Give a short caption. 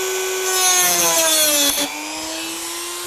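Mini rotary tool with a diamond cutting disc spinning up to a steady high whine.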